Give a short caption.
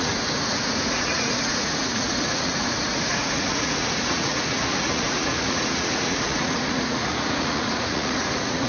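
Copper cable granulating and separating machinery running: a steady mechanical din of the vibrating chute and separating table with shredded copper granules flowing across them, over a low hum.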